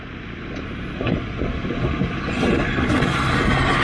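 Off-road 4x4 vehicle driving over rough ground: a low engine hum under road and wind noise, with scattered knocks and rattles, growing steadily louder.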